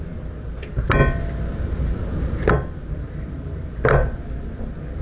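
Three sharp taps about a second and a half apart, from a deck of tarot cards being knocked against the tabletop.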